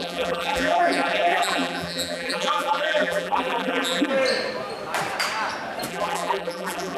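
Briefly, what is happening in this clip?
A handball bouncing and thudding on a wooden sports-hall court during play, with players' and spectators' voices shouting. The sound echoes around the large hall.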